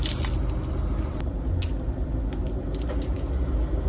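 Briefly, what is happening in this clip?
Small metal key-ring and lanyard clasp parts clicking and jangling in the hands while being screwed together, scattered light clicks over a low steady hum.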